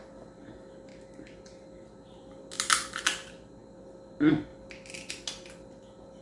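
Crab shell being broken and picked apart by hand: a cluster of crackling snaps about two and a half seconds in and more clicks and cracks a couple of seconds later, with a brief low sound between them.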